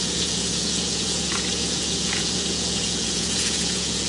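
Catfish filet searing in hot butter-flavored shortening, a steady sizzle with a couple of faint ticks partway through.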